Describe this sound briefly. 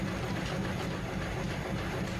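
Belt-driven 1925 American 18-inch engine lathe running and taking a cut on metal bar stock, with its flat belts and line shaft making a steady rhythmic clatter.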